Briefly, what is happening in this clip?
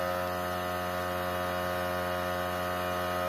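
Hyper Tough 3-gallon oil-free air compressor's electric pump running steadily while a car tire is inflated, its hum swelling slightly a few times.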